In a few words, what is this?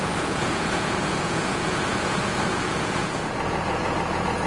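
fire truck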